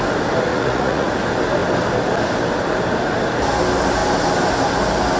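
Cabin noise of a diesel multiple unit (DMU) commuter train in motion, heard from inside the passenger carriage: a steady rumble and hiss from the running train. It changes to a deeper rumble about three and a half seconds in.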